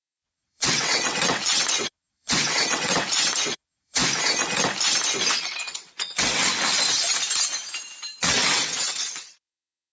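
Ceramic dinner plates smashing: five separate crashes, each a sudden loud hit trailing off over about a second, several stopping abruptly.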